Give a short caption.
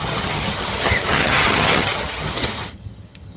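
Wood campfire crackling, with a hiss and sharp pops.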